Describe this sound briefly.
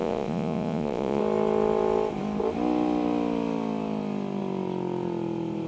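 Honda CBR250RR's parallel-twin engine through an R9 GP stainless-steel aftermarket exhaust while riding: the engine note rises and falls again and again as the bike accelerates, shifts and rolls off the throttle.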